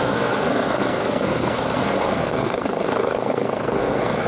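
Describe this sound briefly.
Airbus EC135 helicopter's twin turbine engines and rotors running.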